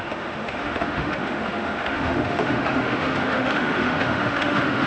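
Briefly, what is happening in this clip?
00 gauge model trains running on the layout's track: many fine clicks of wheels over rail joints over a steady motor hum.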